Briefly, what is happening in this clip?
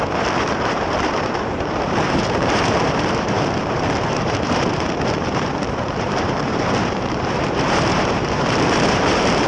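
Steady rushing wind noise on the microphone mixed with tyre and traffic noise, recorded from a vehicle moving at highway speed.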